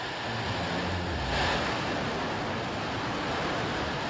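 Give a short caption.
A steady electrical hum.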